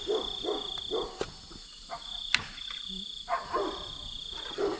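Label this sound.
insects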